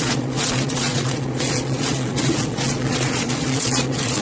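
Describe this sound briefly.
Sheets of wrapping paper rustling and crinkling in irregular bursts as they are folded and pressed around a bouquet, over a steady low hum.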